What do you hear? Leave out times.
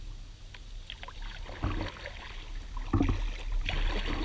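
Kayak paddle strokes through shallow water and lily pads, the blades dipping and splashing.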